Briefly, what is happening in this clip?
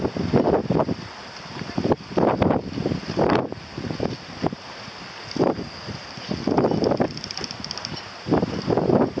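Wind buffeting the microphone in irregular gusts, over a steady faint high hiss.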